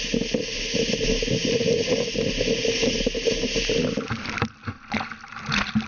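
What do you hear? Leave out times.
A kayak and paddle working through choppy breaking waves: water splashing and gurgling against the hull in irregular surges.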